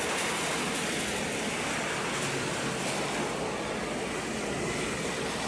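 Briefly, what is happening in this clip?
NC-212-200 Aviocar's twin Garrett TPE331 turboprops at takeoff power as the plane lifts off and climbs away.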